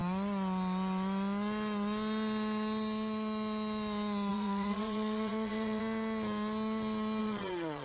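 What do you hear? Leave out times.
Petrol chainsaw running at full throttle while cutting through a coconut palm trunk. Its engine pitch dips and recovers several times.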